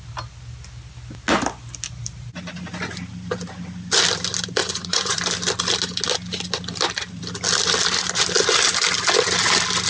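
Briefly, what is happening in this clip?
A plastic poly mailer bag being torn open and crinkled by hand, with dense rustling and tearing through most of the clip.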